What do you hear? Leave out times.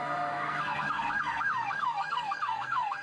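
Fire truck sirens passing in a series of clips.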